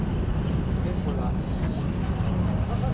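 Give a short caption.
Steady low outdoor rumble at the seaside.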